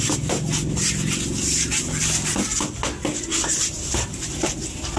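Boxing gloves striking focus mitts in quick combinations: a series of sharp smacks in short irregular bursts.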